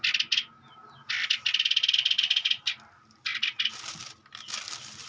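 Caged bulbuls fighting, giving harsh, fast chattering calls in three bursts. Near the end comes a rustling flurry of wing flapping against the wire cage.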